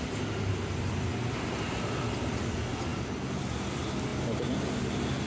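Steady low mechanical rumble, like a running engine, with no clear breaks.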